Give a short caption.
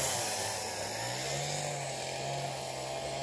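Chainsaw cutting into a wooden log as a sculpture is carved.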